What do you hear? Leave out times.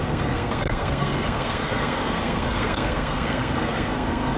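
Motor draisine (small rail trolley) travelling along narrow-gauge track: its engine runs steadily while the wheels roll over the rails.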